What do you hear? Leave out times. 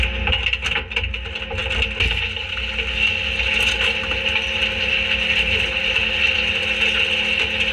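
Leach rear-loader packer blade crushing wooden furniture and cardboard in the hopper.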